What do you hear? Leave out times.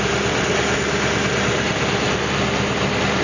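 Pickup truck engine idling steadily.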